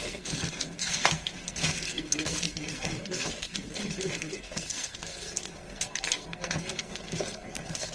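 Fingers scooping and picking up puffed rice from stainless steel plates, along with chewing: faint, irregular rustling, scraping and small clicks.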